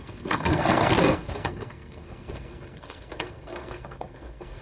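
A loud burst of dense clicking and clattering in the first second or so, then sparse, fainter clicks and crackle that fade away.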